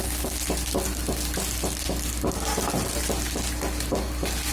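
Wooden spatula scraping and tapping a non-stick pan as rice and vegetables are stirred and tossed, about four or five quick strokes a second, over a light sizzle from the hot food.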